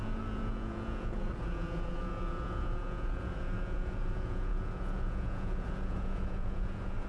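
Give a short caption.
In-cockpit sound of a Spec Miata's 1.8-litre four-cylinder engine at racing pace.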